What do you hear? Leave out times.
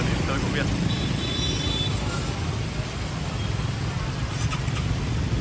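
Dense city street traffic: a steady rumble of motorbikes, cars and a bus passing close by, with passers-by talking now and then.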